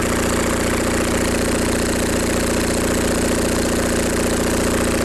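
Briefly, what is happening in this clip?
Onan MDJE two-cylinder diesel generator set running steadily at governed speed.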